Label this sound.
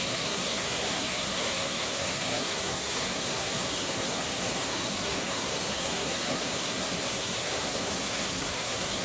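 waterfall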